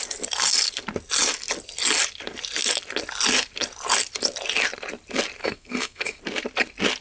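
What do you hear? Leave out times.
Close-miked crunching and chewing of boneless sauced yangnyeom fried chicken.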